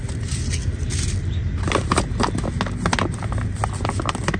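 Plastic resealable pouch of silica gel desiccant packets crinkling and rustling as it is handled, in a run of irregular crackles and clicks, busiest about two seconds in.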